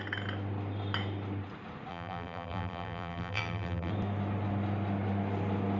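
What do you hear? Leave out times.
Small stainless steel bowl clinking against a hard floor as a baby handles it: a few sharp, ringing clinks.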